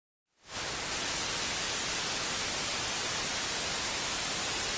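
Television static hiss for a retro TV logo, rising quickly to full level about half a second in and then holding steady and even.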